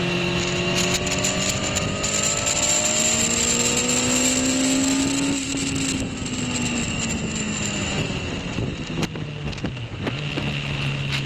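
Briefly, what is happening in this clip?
Honda CBR sport motorcycle engine at speed on a track, revving up and down as the rider accelerates and brakes, with its pitch climbing and dropping several times. A steady rush of wind noise runs underneath.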